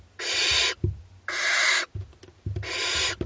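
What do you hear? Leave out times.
Barn owl chicks giving their rasping, hissing begging calls, the 'snore' typical of hungry nestlings.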